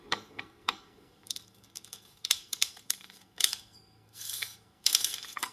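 Quick irregular clicks and light metal knocks as the aluminum quench plates and the stainless-foil-wrapped blade between them are handled. Two short rushing noises come near the end, the second the louder.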